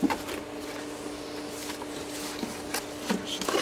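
Handling noise as cables and a switch set are laid into a foam-lined cardboard box: a sharp knock about a quarter second in, then scattered taps and rubbing, busiest near the end, over a steady low hum.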